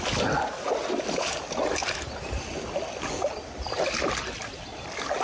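River current flowing and lapping against a stony bank, with a few sharp clicks and rustles from a spinning rod, reel and lure being handled.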